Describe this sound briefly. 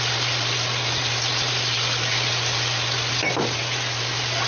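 Steady low hum under an even water-like hiss.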